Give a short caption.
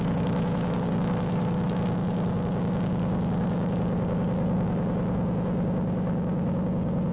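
A 2017 Mustang GT's 5.0 Coyote V8 idling steadily just after a cold start, through a Ford Performance cat-back exhaust, essentially a Borla S-Type with no resonator in the x-pipe. The exhaust is so loud that it is more than the microphone can handle.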